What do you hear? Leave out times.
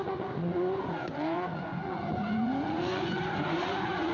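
A car doing donuts.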